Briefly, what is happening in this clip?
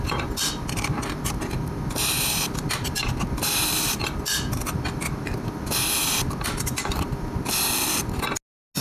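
A wooden bowl blank spinning on a wood lathe while a hand-held turning tool cuts into it, a loud, rough, continuous scraping.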